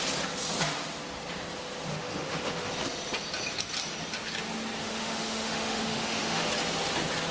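Plastic injection moulding machine running with a steady mechanical hum, with a few short knocks and clacks.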